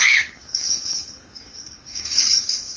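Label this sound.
parrot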